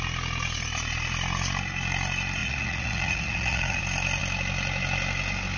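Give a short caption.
Swaraj 843 XM tractor's three-cylinder diesel engine running at a steady pitch under load, pulling a cultivator with its tines fully lowered into the soil, with no rpm dropout.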